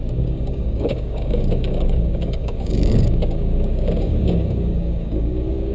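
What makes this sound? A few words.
car engine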